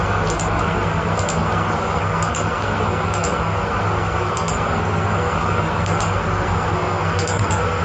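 Computer mouse clicking at irregular intervals of about a second, each click placing a support point, over a low steady hum; one click near the end is louder.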